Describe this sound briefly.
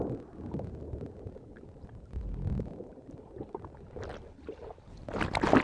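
Underwater sound from a suction-cup DTAG on a feeding humpback whale.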